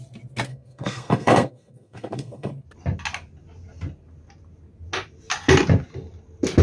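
Parts of a disassembled cordless nailer being handled: the metal mechanism and plastic housing knocking and clicking against each other and the tabletop in scattered, irregular knocks, the sharpest about one and a half seconds in and twice near the end.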